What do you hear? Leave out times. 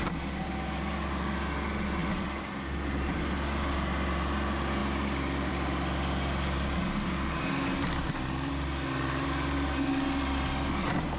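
Kubota B2601 compact tractor's three-cylinder diesel engine running steadily.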